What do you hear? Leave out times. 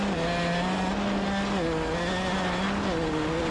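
Off-road vehicle engine running under throttle while riding on sand.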